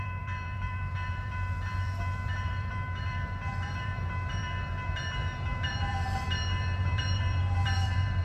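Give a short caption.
Railroad crossing bell ringing steadily in even strikes while a SunRail commuter train approaches.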